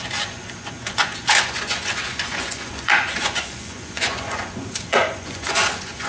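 Latex twisting balloons being handled and trimmed at the knot: rubbing of the rubber with a few sharp clicks, the loudest about two and a half and four and a half seconds in.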